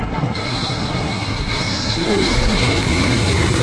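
A performance car's engine idling with a steady, deep rumble, with a faint high whine on top from about half a second in. Heard up close, it sounds crazy.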